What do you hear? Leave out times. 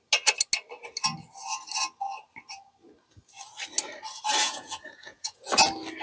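A steel brake caliper being worked onto its mounting bracket over new pads, and its bolts started by hand. Irregular metallic clicks, clinks and short scrapes.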